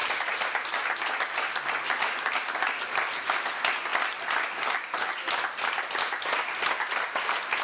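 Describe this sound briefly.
Audience applauding steadily, many hands clapping at once, for the cast's curtain-call bows.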